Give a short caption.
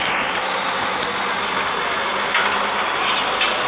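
Steady hum of distant city traffic.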